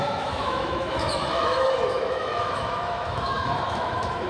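Basketball bouncing on a gym floor during a game, with voices of players and spectators echoing in the hall.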